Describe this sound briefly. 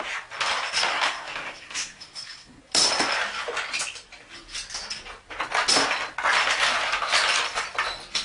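Handfuls of small plastic dominoes clattering as they are gathered up and dropped into clear plastic storage tubs, in irregular rattling bursts with short pauses between.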